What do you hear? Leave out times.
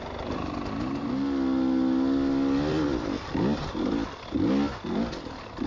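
Enduro dirt bike engines revving on a trail.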